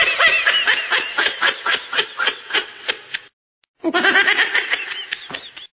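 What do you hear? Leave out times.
High-pitched laughter in three bursts, each a rapid run of giggling pulses, with short silent gaps between them.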